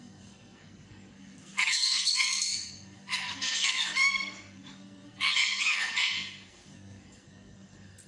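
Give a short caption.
Lutino Indian ringneck parakeet chattering and calling in short high-pitched bursts, about eight of them separated by pauses.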